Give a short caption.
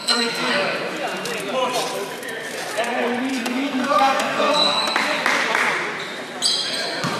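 Basketball game sounds in an echoing gym.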